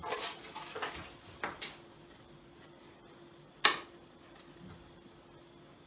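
Rustling and light clicks as a cardboard button whizzer on a string loop is handled and wound up, then a single sharp tap about four seconds in. A faint steady hum runs underneath.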